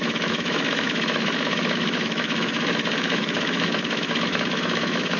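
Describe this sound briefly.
Mohoo toy two-cylinder V steam engine running on steam from its alcohol-fired boiler, spinning insanely fast. It makes a steady, even buzz whose strokes come too fast to count.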